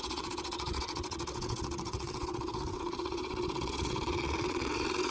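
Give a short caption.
Homemade plastic-bottle 'exhaust' on a ridden bicycle, with bottle caps inside it, rattling in a steady fast buzz meant to imitate a Royal Enfield Bullet's exhaust; the maker calls it strong and Bullet-like.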